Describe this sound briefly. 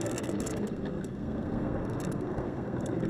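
Mountain bike being ridden: a steady rolling hum with frequent small rattles and clicks.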